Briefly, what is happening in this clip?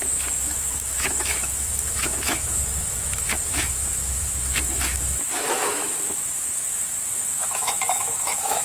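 Steady high-pitched chorus of insects, with scattered light clicks and knocks.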